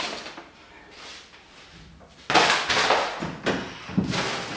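Brown kraft-paper wrapping pulled off a plant's plastic nursery pot and crumpled: paper rustling and crackling, soft at first, then in several loud bursts from about halfway.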